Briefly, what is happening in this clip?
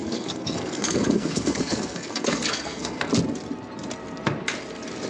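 Rusty scrap metal being pulled from a pickup bed and thrown onto a scrap pile: an irregular run of clanks, knocks and rattles.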